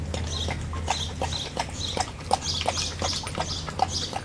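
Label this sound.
dog drinking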